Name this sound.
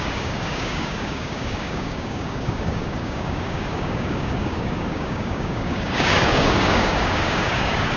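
sea waves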